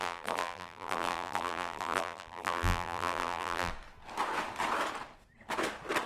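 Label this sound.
tambourine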